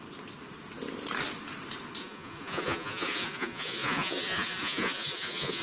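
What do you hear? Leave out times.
Pomeranian puppies squabbling over a chew.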